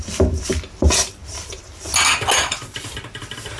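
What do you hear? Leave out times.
Metal cutlery clinking and scraping against a stainless steel mixing bowl while crumbly pastry dough is worked after cold water is added.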